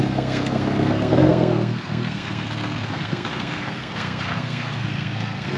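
Volkswagen Golf GTI (Mk7) with its turbocharged four-cylinder engine driving past on a wet road. The engine note rises as it accelerates over the first two seconds, then cuts away. Steady tyre hiss on the wet road remains after that.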